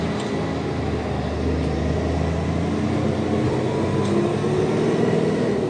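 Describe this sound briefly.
Diesel garbage compactor truck pulling away and driving off down the street, its engine note rising and falling.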